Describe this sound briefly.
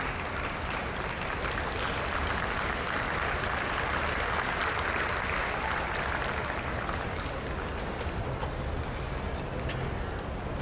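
Large arena crowd applauding. The applause holds steady.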